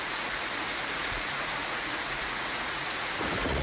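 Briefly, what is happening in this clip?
Steady rain with rolling thunder.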